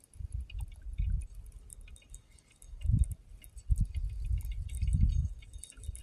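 Wind gusting over the microphone in uneven low rumbles, with faint, fast ticking from a spinning reel being cranked to retrieve the line.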